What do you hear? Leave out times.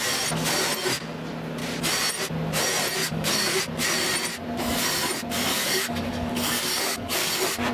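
Cordless drill boring holes through a metal rail into the wooden table top beneath, its motor running in repeated bursts with short pauses between.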